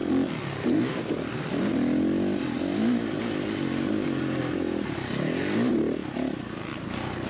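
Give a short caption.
Dirt bike engine under hard racing throttle, its pitch climbing through the revs and dropping off again and again as the rider accelerates, shifts and backs off. There is a rushing noise over it.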